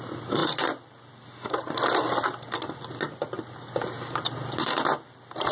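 Plastic LEGO and Bionicle parts being handled close to the microphone: scattered sharp clicks and short rustles as pieces knock and rub together.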